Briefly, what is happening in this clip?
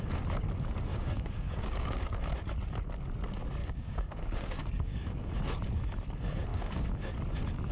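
Canyon Sender downhill mountain bike descending a dirt trail at race speed: constant wind rush on the microphone and tyre rumble, with a continual rattle of knocks and clicks from the bike over bumps and roots.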